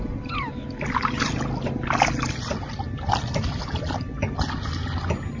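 Shallow rice-paddy water splashing and trickling in short, irregular bursts around a small glass fish tank, over a low steady rumble.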